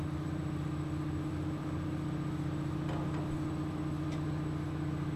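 Steady low drone of an idling engine, an even hum with no change in pitch, with a couple of faint clicks about halfway through.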